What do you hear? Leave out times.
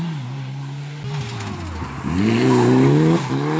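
Rally car engines revving hard as the cars pass on the stage.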